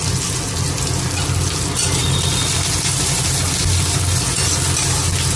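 Onions sizzling as they fry in oil in a pan, stirred with a spatula that scrapes the pan a couple of times, over a low steady hum.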